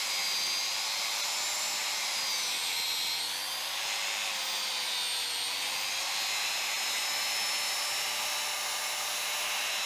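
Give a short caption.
Corded circular saw cutting along the layout line of a red cedar stair stringer, running steadily under load.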